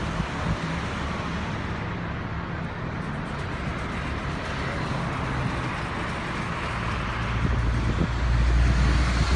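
Steady motor-vehicle rumble: a running engine and road traffic. The low rumble grows louder about seven seconds in.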